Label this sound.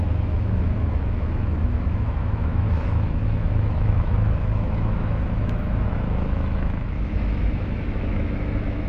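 vehicle engine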